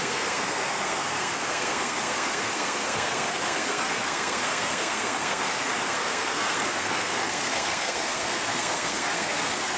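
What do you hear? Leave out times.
High floodwater pouring over a low dam and churning in the white water below it: a steady, loud rushing of water.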